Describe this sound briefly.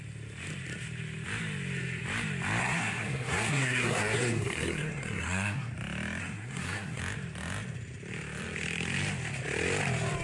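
Small dirt bike's engine revving up and falling back again and again as it is ridden at low speed, with sharp knocks and clatter among the revs.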